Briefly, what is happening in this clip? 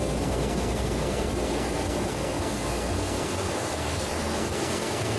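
Ocean surf breaking and washing up a sandy beach.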